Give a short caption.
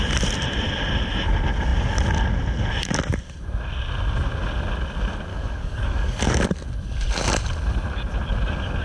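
Wind buffeting the microphone of a camera aboard a Soling keelboat under sail, over the steady rush of water along the hull, with a few sharp knocks.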